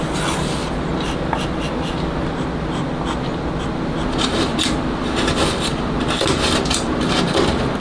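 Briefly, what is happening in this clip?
Hand tools scraping and filing a violin's wooden top, with small ticks and knocks of the tool against the wood.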